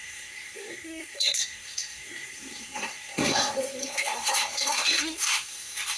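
A metal spoon knocking against a cooking pot and glass jar: one sharp clink about a second in, then a burst of clattering and handling noise from about halfway through.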